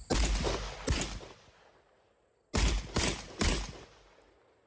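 Aksa S4 semi-automatic 12-gauge shotgun (a Turkish Benelli M4 clone) firing five shots: two about a second apart, then after a short gap three in quick succession.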